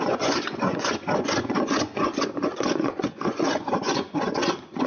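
Steel hand scraper rasping across the hardwood face of a glued-up cutting board in quick back-and-forth strokes, about three or four a second. It is taking off wood and leftover glue to level and smooth the strips.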